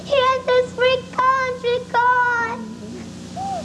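A young girl crying as she prays aloud, her voice high and wavering in a run of short sobbing cries, the longest held about two seconds in, dropping quieter near the end.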